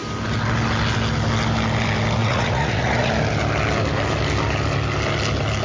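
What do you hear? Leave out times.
Boeing CH-47 Chinook tandem-rotor helicopter running.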